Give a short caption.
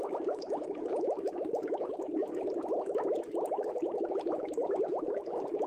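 Steady, dense, low bubbling of water that continues without a break.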